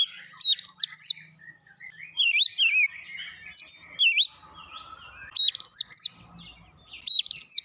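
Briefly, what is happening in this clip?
Male Oriental magpie-robin singing loud, varied phrases of whistles and chirps, many notes sweeping up and down, with short pauses between phrases.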